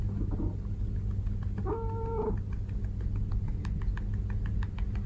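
Domestic cat giving one short, level-pitched meow about one and a half seconds in. After it comes a run of light, quick ticks, about four or five a second.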